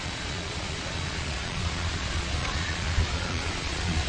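Steady, even hiss of background noise, with no distinct knocks, tones or rhythm.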